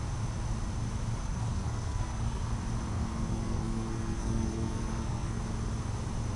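Steady outdoor evening ambience: a constant high-pitched cricket drone over an even hiss and low rumble, with a faint low hum joining about two and a half seconds in.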